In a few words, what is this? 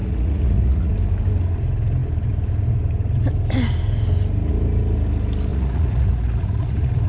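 boat engine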